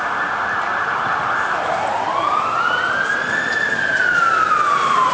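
Ambulance siren growing louder as it approaches: a rapid yelp that switches about one and a half seconds in to a slow wail, rising in pitch and then falling.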